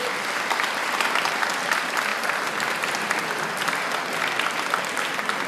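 Audience applause: many hands clapping at once, dense and steady.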